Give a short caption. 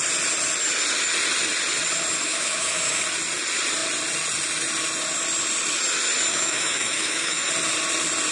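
Electric grinder running steadily with a high whine and a continuous grinding hiss, shaping a steel bolt into a woodworking drill bit.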